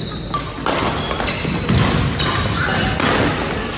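Badminton rally: three sharp racket-on-shuttlecock hits about a second apart, with court shoes squeaking briefly on the gym floor between them.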